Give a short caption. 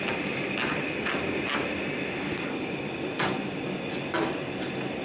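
Irregular light clicks and taps as a coaxial TV antenna cable is pushed by hand into a wall conduit at an electrical box, the cable knocking against the box and conduit, over a steady faint hiss.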